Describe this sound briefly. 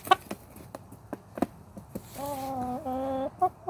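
Backyard hens clucking: a few short, sharp clucks.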